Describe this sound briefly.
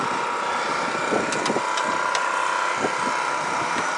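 A steady mechanical hum, with scattered light knocks and clicks from hands working on the outboard engine's wiring and engine box.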